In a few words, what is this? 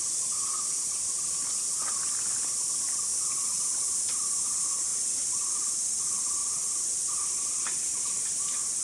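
dog splashing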